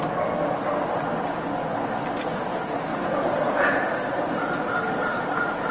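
Woodland ambience with faint, high bird chirps scattered throughout and a steady held tone in the second half.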